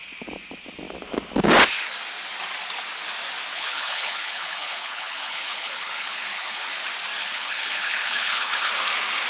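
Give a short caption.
Battery-powered Plarail toy trains running on plastic track: small electric motors whirring and wheels rattling.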